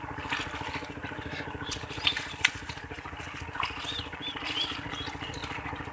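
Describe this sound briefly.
Hands squelching and splashing in shallow muddy water as the mud is groped for fish: many small irregular splashes and clicks, over a faint steady mechanical hum.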